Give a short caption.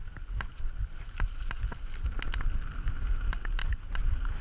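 Mountain bike descending a rough dirt trail at speed: steady wind rumble on the microphone with frequent rattles, clicks and knocks from the bike and tyres over rocks and bumps.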